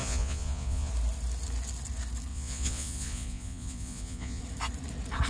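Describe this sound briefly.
Dry straw rustling and crackling in short scattered bursts as it brushes against a handheld phone, with handling clicks, over a low steady rumble of wind on the microphone.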